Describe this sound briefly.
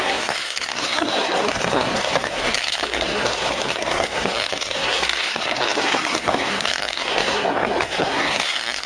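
Many fireworks and firecrackers going off at once: a continuous barrage of bangs and crackling with no pause.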